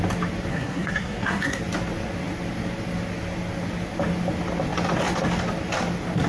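Marker squeaking and scratching on a whiteboard in short strokes as letters are written, over a steady low hum.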